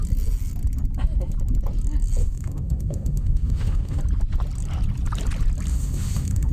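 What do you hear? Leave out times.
Steady low rumble of wind and water on an open boat, with a small spinning reel being wound in against a hooked fish.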